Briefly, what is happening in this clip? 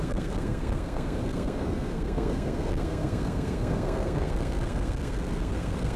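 Loud, steady wind buffeting on the microphone of a helmet-mounted camera on a moving motorcycle, with the motorcycle's running and road noise beneath it.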